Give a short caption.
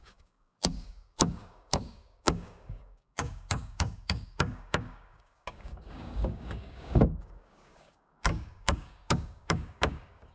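A hammer driving nails into milled pine wall framing: runs of sharp knocks, several blows to a nail, with short pauses between runs.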